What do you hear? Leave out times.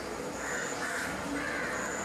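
Birds calling outdoors.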